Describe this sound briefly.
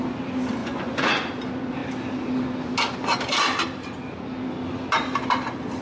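Glass and metal dishware clinking and knocking as a pressed-glass bowl and a gold-tone metal butter dish and lid are picked up and set down on a metal store shelf, in several short bursts of clinks. A steady low hum runs underneath.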